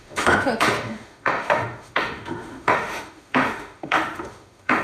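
A metal kitchen utensil banging down hard on a tiled countertop again and again, about nine sharp strikes at an uneven pace, each with a short ring. It is smashing a wrapped snack bar into crumbs.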